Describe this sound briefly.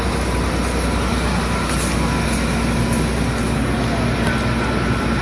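A steady engine hum with a constant drone, running without a break, and a few faint ticks.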